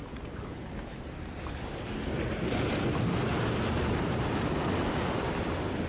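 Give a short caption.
Sea surf washing against a rock breakwater, with wind buffeting the microphone.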